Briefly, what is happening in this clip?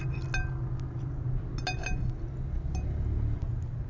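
A person chewing and biting mouthfuls of instant noodles with fried egg.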